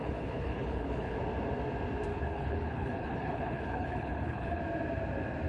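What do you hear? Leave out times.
Taipei Metro C371 train with IGBT-VVVF traction inverters: the motor whine falls steadily in pitch over the rumble of the wheels as the train brakes into a station.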